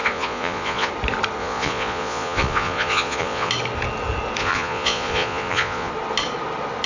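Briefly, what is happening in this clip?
Wooden spatula stirring mussels, shrimp and squid rings in a nonstick pan: irregular clicks and clacks of mussel shells knocking against the pan and each other, over a steady background hiss.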